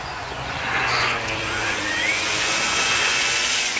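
Radio-controlled model Beaver plane's motor and propeller spinning up: a whine that rises in pitch about one and a half seconds in, then holds steady.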